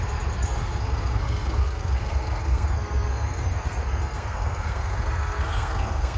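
Insects chirring steadily and high-pitched, typical of crickets at dusk, over a low steady rumble.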